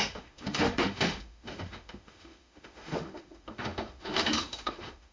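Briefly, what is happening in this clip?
A wooden shipping crate being opened: metal edge tabs pried back and the plywood lid lifted off, giving a run of scrapes, clicks and wooden knocks in irregular clusters.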